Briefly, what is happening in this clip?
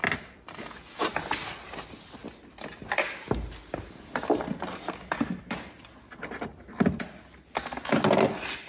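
Irregular clicks, knocks and rustling of hands working a cable and plastic clips inside a motorhome's toilet-cassette compartment, with a few louder knocks on the plastic.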